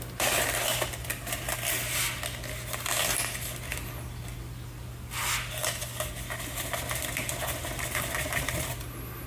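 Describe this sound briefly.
Crumpled aluminium foil crinkling and scraping against a glass jar as it is pushed down into copper sulphate solution, in runs of quick crackles.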